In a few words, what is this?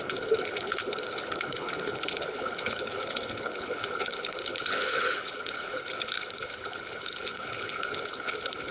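water bubbles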